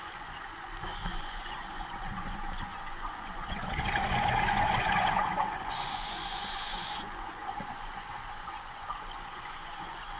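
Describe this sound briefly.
Scuba regulator breathing underwater.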